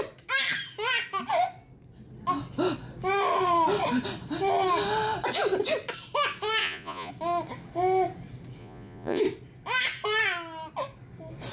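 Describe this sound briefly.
Infant laughing in repeated fits of belly laughter at an adult's fake sneezes, with a few short, sharp sneeze bursts in between.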